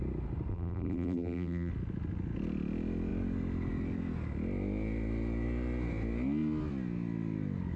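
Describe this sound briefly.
Kawasaki 250F four-stroke motocross bike's single-cylinder engine being ridden hard, revving up and down with the throttle and gear changes. Its pitch climbs and falls again and again.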